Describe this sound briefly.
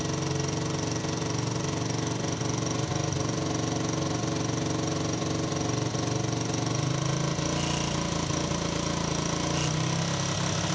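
Liquid-cooled motorcycle engine running steadily with the radiator cap off.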